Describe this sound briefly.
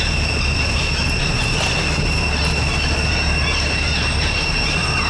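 Outdoor ambience dominated by a steady, high-pitched insect trill that never lets up, with a faint low hum beneath and a few faint, short chirps scattered through.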